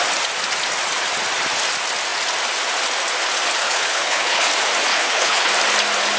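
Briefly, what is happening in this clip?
Heavy rain falling steadily: a dense, even hiss of drops, with many fine ticks of drops striking surfaces.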